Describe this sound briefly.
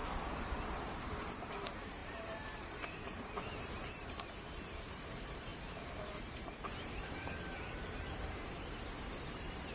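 Steady high-pitched insect chorus, a continuous shrill drone of singing insects from the surrounding grassland.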